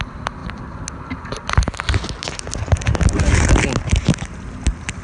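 Irregular clicks, scrapes and knocks in a plastic bucket holding live crabs, with one louder knock a bit under two seconds in and a busier stretch of clattering around three to four seconds in.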